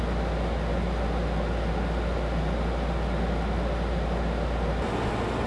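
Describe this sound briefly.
Whynter 14,000 BTU dual-hose portable air conditioner running on its coldest setting with the compressor on: a steady drone with a deep hum under the fan noise.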